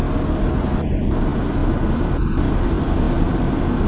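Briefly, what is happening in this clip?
Steady low rumble of road and engine noise from a car driving at highway speed, recorded from inside the car.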